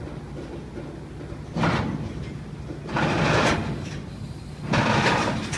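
Freight cars of a slow-moving intermodal train rolling over the track at a grade crossing: a low steady rumble with a scraping noise that swells and fades three times, about every one and a half seconds.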